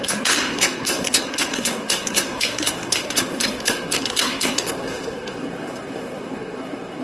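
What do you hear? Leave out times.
A small hydraulic shop press being worked by hand.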